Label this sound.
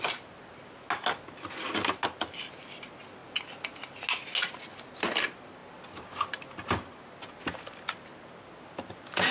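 power drill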